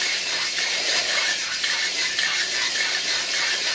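Three-stone flexible-shaft cylinder hone spun by a slow-running drill, its oiled stones rubbing up and down the cylinder wall of a Briggs & Stratton 14.5 HP OHV block: a steady scraping. The stones are deglazing the bore and cutting a crosshatch pattern for a rebuild.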